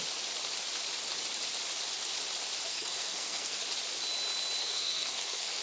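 Small waterfall running at low flow: a steady rush of falling water. About four seconds in, a faint thin high tone sounds for about a second.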